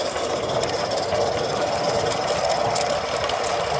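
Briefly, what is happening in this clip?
Garden-railway train of a small live-steam Roundhouse George locomotive and wagons running on SM32 track, heard from on board a wagon: a steady rattling rumble of wheels on rail, with sharp clicks now and then as wheels cross rail joints.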